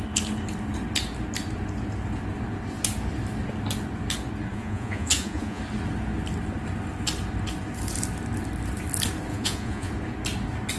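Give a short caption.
Close-miked eating sounds: chewing, with short sharp crunchy clicks and mouth smacks at irregular intervals, over a steady low hum.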